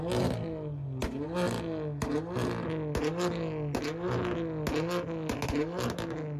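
A performance car engine is revved hard over and over, its pitch climbing and falling about once a second, with sharp cracks between the revs.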